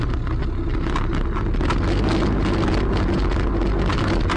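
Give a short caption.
ATV engine running steadily on the move over a rough dirt trail, with frequent clicks and knocks from the ride.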